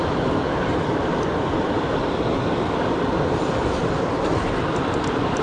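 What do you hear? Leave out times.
Steady rushing of river water, with a few light clicks in two short clusters.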